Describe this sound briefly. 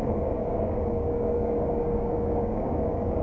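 Claas Lexion 600 TT combine harvester running steadily as it combines oilseed rape, heard inside the cab: an even drone with one held tone.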